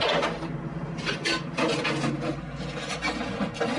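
Thin aluminum sheet-metal parts being handled and fitted against the wing structure: a few light metallic knocks and clicks, the sharpest about one and a half seconds in, then smaller rubbing and clicking.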